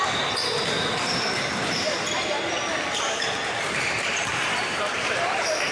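Basketball game sounds on a hardwood court: the ball bouncing and sneakers squeaking in short, high chirps, over steady crowd and player chatter.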